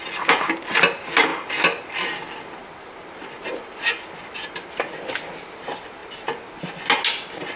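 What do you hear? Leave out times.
Cords and plug adapters being handled in a cable management box, cables rubbing and sliding, with scattered light knocks and clicks.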